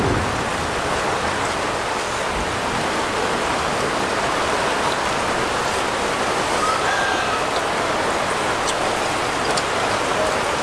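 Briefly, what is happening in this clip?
Steady rain falling, an even hiss of water.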